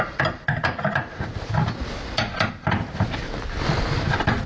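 Irregular metallic clicks and knocks, about three a second, some with a brief ring: hand tools gripping and turning a rusted brake pipe union nut on a rear axle.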